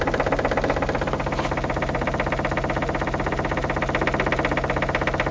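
Wooden door rattling in its frame in a fast, steady rhythm, shaken by an 8 Hz subsonic tone from eight Dayton Audio Ultimax 18-inch subwoofers. The tone itself lies below hearing; the rattle is what is heard.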